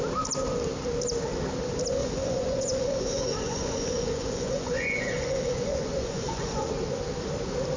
Soundscapes > Nature
la vilaine summer meadow pm5 - kids playing
Large Meadow in a sunny summer afternoon in a swarmy field, near the river "La vilaine". Faraway kids voice playing. Insects as flies and orthoptera, birds are (according to Merlin): wood pigeon, turkish turtle, goldfinch, zitting cisticola, ...), a small shepp's bell, and other discreet presences (frog, buzzard, deer...) Rich and lively ambiance.